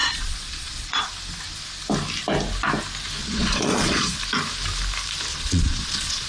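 Ginger and garlic paste sizzling in oil in a metal wok as a spatula scrapes and stirs it. Several sharp clicks come from the spatula knocking on the bowl and the pan.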